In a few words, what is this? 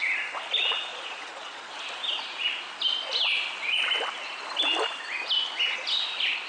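birds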